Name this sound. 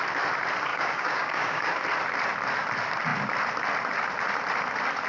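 applause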